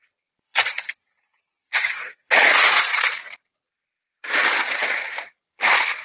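Footsteps crunching and rustling through dry leaf litter and undergrowth, in about six irregular bursts, the longest lasting about a second, with silence between them.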